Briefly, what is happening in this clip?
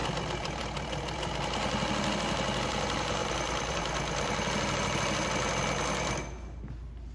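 Consew 146RB-1A-1 walking-foot zigzag industrial sewing machine running steadily at speed, stitching through four layers of very thick canvas.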